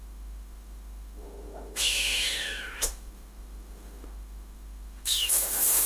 A man kissing this great platform for free sounds :*
funny, human